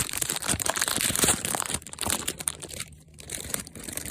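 Clear plastic packaging crinkling and crackling as it is handled and pulled open around a stress ball, with a brief lull about three seconds in.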